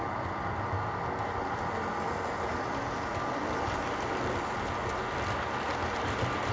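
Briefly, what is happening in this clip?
Märklin H0 model train of passenger coaches rolling past on the track, a steady rolling noise full of rapid fine clicks from the wheels on the rails.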